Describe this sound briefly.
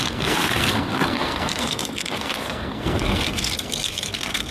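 A tent being pitched: shock-corded tent poles clicking as their sections are fitted together, over a steady crackling rustle of tent fabric and gear being handled.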